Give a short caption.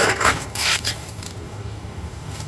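Short scrapes and rattles of things being handled.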